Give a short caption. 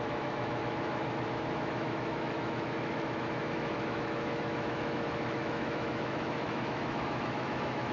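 Nohab diesel locomotive's EMD two-stroke diesel engine running loud and steady, heard up close inside the engine room.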